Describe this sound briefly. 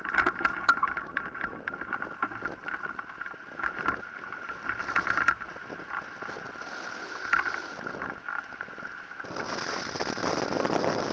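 Wind and airflow on the microphone of a hang glider, with light clicks and rattles from its frame and sail over a steady high-pitched hum.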